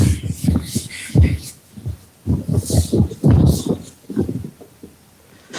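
Chalkboard being wiped with a cloth duster: irregular rubbing strokes with soft low thumps against the board, the strongest a little under one and a half seconds in and near three and a half seconds in.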